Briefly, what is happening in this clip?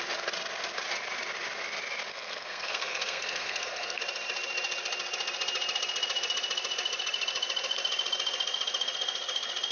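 A diesel-hauled train passing close by, wheels clicking and rattling over the rail joints, with a Class 55 Deltic's engines running as it goes past.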